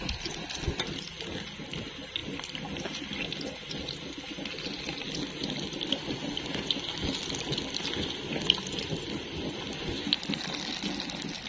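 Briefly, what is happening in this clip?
Batter-coated egg pieces deep-frying in hot groundnut oil, a steady sizzle.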